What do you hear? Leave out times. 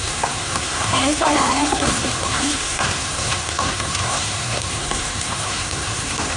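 Shallots, green chillies and curry leaves sizzling steadily in hot coconut oil in a nonstick pan while a spatula stirs them, knocking and scraping against the pan now and then.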